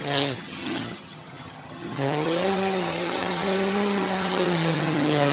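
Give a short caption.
Twin-turbocharged, nitrous-fed 8.3-litre V10 of a Dodge Viper SRT10 revving hard through drifts and donuts, the engine pitch rising and falling with the tyres squealing as they spin.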